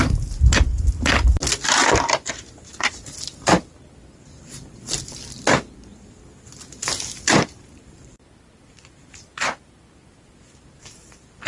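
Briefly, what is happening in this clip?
A mattock chopping into dry, stony soil. Each stroke is a short crunchy strike with crumbling earth.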